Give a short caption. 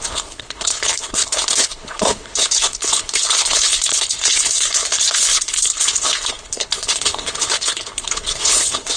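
Clear plastic kit parts bag full of small screws crinkling as it is handled, with small metal parts clicking inside.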